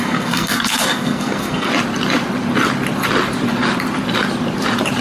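A person biting into and chewing a crisp black ghost pepper potato chip: a run of short, irregular crunches.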